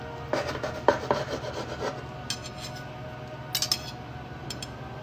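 Large kitchen knife sawing through cooked chicken on a cutting board, held with a fork: a few bouts of rasping strokes, with sharp clicks of the metal knife and fork on the board.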